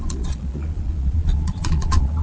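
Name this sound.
lock nut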